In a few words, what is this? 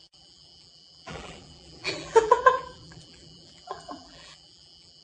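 dog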